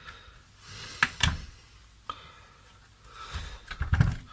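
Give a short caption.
Hard plastic housing of a Nespresso Inissia coffee machine being pried apart by hand: a handful of sharp, scattered clicks and snaps as its clip-on tabs let go, with plastic handling rustle between.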